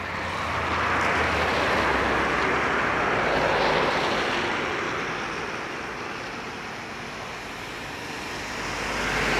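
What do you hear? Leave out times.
Jet engines of an Airbus A320-family airliner taxiing on a wet runway.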